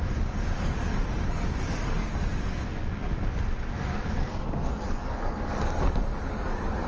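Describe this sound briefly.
Steady road and engine noise heard from inside the cabin of a moving 1983 Buick LeSabre, with a strong low rumble.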